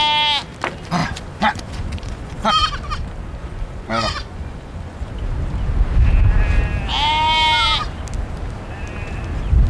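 Goats bleating: a wavering bleat at the start, a few short calls, and another long wavering bleat about six and a half seconds in.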